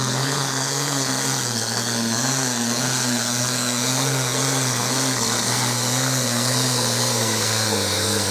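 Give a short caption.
John Deere 4050's turbocharged six-cylinder diesel running flat out under heavy load while pulling a weight-transfer sled. The engine note holds steady.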